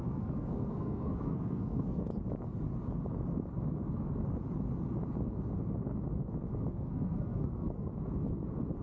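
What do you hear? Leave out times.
Steady wind rushing over the camera microphone while riding a bicycle, mixed with tyre noise on rough, cracked asphalt, with a faint steady whine underneath.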